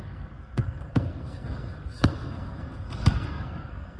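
Basketball bouncing on a hardwood gym court: about four separate thuds at uneven intervals.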